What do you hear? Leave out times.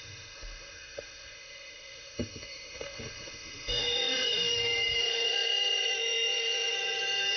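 Corded Dremel rotary tool running at high speed with a steady high-pitched whine as it cuts a notch into the rim of a PVC pipe reducer.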